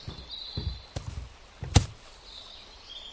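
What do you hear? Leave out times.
Irregular soft thuds and three sharp knocks, with faint high bird chirps now and then.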